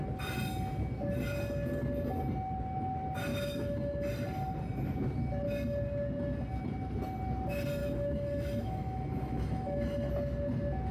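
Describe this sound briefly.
KAI passenger train's economy coaches rolling past close by.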